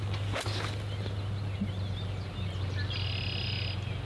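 A 4-iron striking a golf ball out of the rough: one sharp crack about half a second in.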